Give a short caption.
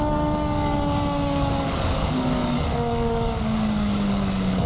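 Kawasaki Ninja H2's supercharged inline-four engine through an aftermarket exhaust, heard from the rider's seat over wind rush.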